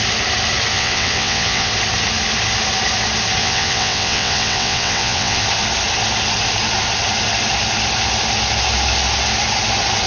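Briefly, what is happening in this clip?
Decapped LS fuel injectors held wide open on a flow-test rig, spraying fuel into plastic cups with a steady hiss while an electric fuel pump feeds the rails.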